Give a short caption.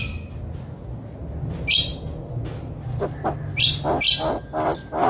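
Javan myna singing.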